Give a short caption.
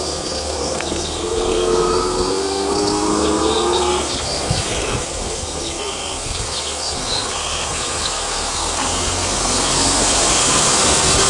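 Many small songbirds chirping and singing over a steady hiss.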